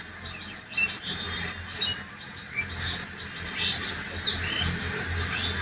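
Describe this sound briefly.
Small birds chirping: many short, scattered chirps and quick upward-sweeping calls.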